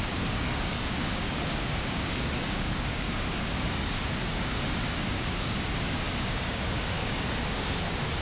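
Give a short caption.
Large waterfall rushing with a loud, steady noise, heaviest in the low end.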